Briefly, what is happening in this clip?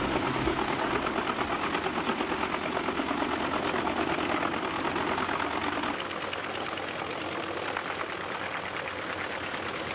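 Pezzolato PTH 1200/1000 G drum wood chipper, driven off a tractor's PTO, chipping branches and brush fed in by a crane grapple.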